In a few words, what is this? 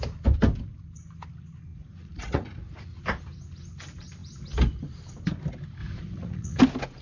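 boat handling noise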